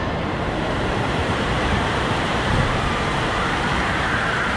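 Steady rushing roar of water running down a raft water slide, blended with the echoing din of a large indoor waterpark hall.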